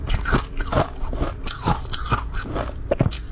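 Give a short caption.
Close-miked crunching of crushed ice being bitten and chewed: a fast, unbroken run of sharp, crackling crunches.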